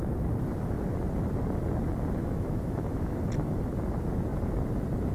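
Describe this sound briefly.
Steady rush of wind over the onboard camera microphone of a Slow Stick RC plane gliding with its motor throttled back, with no motor whine. A few faint short ticks come through now and then.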